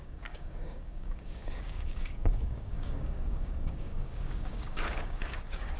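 Scattered single hand claps from a few people in a room, each clapping once, the claps falling irregularly with one clear clap about halfway through and a few more near the end, over a steady low room rumble.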